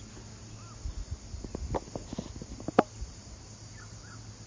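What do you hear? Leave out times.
Wild birds calling.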